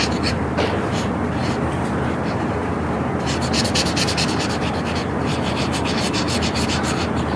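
Pink felt-tip marker (Texta) rubbing on paper in short colouring strokes, faint; the strokes come quicker and closer together from about halfway through.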